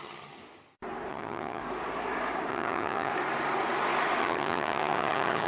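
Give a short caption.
Hillclimb race car engines running hard up the course. One car's engine fades away.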